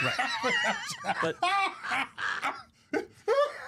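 Several men laughing together, their laughs overlapping, with a brief lull about three seconds in before the laughter picks up again.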